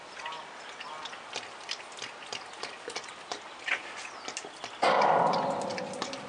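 Brown bear sucking milk from a baby bottle, a run of wet clicks and smacks from its mouth. A sudden loud rush of noise breaks in about four and a half seconds in and fades over a couple of seconds.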